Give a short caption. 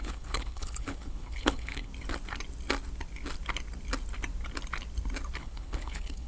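Close-miked chewing and biting of a fried lemon pepper chicken wing, with many small crunches and mouth clicks.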